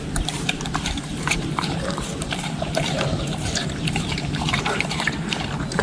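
Golden retriever chewing a piece of fruit: faint, irregular wet clicks and smacks of its jaws and mouth.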